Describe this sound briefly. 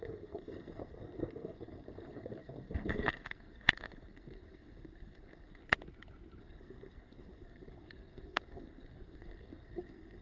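Underwater sound through a camera's waterproof housing: a steady low rush of water.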